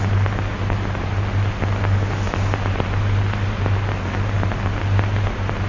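Surface noise of an old 1946 educational film soundtrack: steady hiss and a low mains-type hum with scattered crackling clicks, about two a second.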